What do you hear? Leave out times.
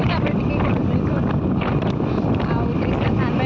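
Wind buffeting the microphone in a loud, steady low rumble, with voices faintly heard over it.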